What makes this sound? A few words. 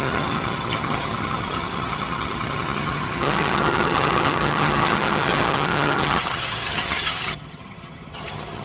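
excavator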